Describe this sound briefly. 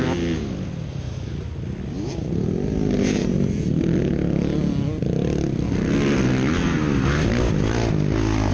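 Motocross dirt bike engines revving hard and backing off over and over as the bikes take the jumps, the pitch rising and falling with each throttle blip.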